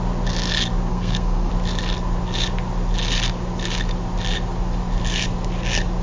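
Soluna open-comb safety razor scraping through lathered stubble on the neck in about a dozen short strokes, coming quicker in the second half.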